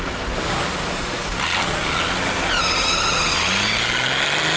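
Off-road 4x4 truck engines running under load on a steep dirt climb, with a short hiss about two seconds in and a high whine joining about three seconds in. Near the end one engine revs up, its note rising.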